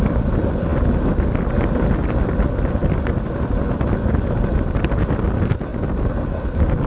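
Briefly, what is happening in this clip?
Wind rushing over the microphone of a camera riding along on a track bike at racing speed. It is a steady, loud, low rumble with scattered faint ticks.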